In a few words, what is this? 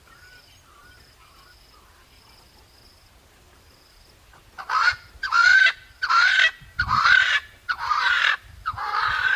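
bird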